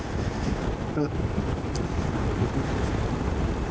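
Steady wind noise buffeting the microphone of a motorcycle riding at about 30 mph, with a low rumble underneath.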